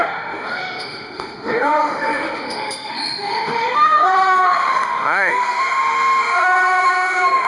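Basketball bouncing on a gym's wooden floor, then spectators yelling and cheering as a shot goes up, ending in a long steady held tone over the last two seconds.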